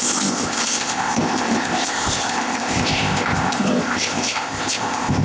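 Hands handling a plastic switch-and-socket board and pulling wires through it: scattered clicks, knocks and rustles, over a low rumble.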